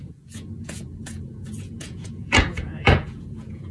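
A deck of tarot cards being shuffled by hand, with light clicks of cards slipping a few times a second. Two loud, sharp knocks come about half a second apart a little past the middle.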